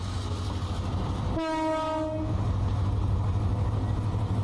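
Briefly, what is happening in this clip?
Metre-gauge diesel-electric locomotive hauling a goods train slowly past.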